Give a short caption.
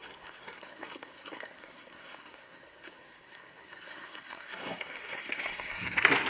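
Loaded touring bicycle rolling on a graded gravel road.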